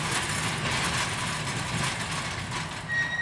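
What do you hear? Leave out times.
Ballast motor tram 42s running up a grade toward the listener.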